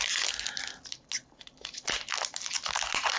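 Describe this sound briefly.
Foil wrapper of a Pokémon trading-card booster pack crinkling and tearing as it is pulled open by hand.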